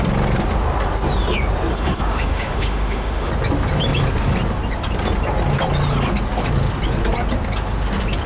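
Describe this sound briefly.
Small aviary finches and canaries chirping.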